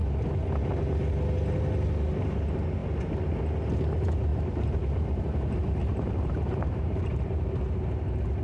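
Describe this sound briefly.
Lamborghini Espada's V12 engine and road noise heard from inside the cabin while driving: a steady low rumble, with the engine note drifting slightly up and down.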